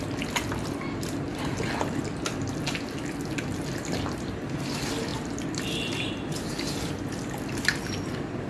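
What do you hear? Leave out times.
A hand squeezing and kneading raw meat chunks in a thick, wet spice marinade in an aluminium bowl: continual wet squelching with small scattered splats and clicks, over a steady low hum.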